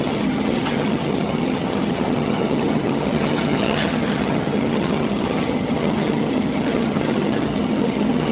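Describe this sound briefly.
Freight train passing at speed.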